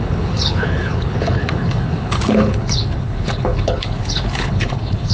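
Raw chicken drumsticks being handled in metal basins: scattered knocks and clatter of meat against aluminium, loudest about halfway through.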